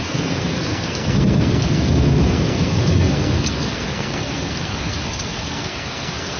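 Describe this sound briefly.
Heavy rain falling steadily, with thunder rumbling.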